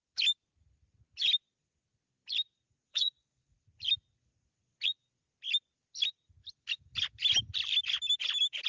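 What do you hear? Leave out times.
Javan myna (jalak kebo) calling.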